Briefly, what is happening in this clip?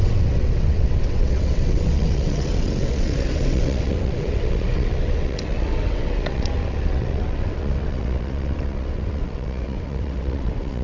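City street ambience: a steady low rumble of traffic, with a few faint clicks.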